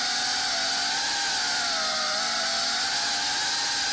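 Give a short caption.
FPV quadcopter's electric motors and propellers whining steadily, recorded by the onboard action camera.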